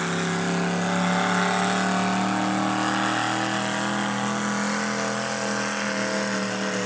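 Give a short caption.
Modified pulling tractor's engine running hard at high revs under load while pulling the weight-transfer sled.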